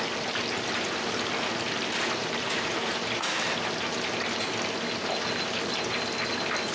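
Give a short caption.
Breaded cutlets deep-frying in a commercial fryer: a steady sizzle of hot oil.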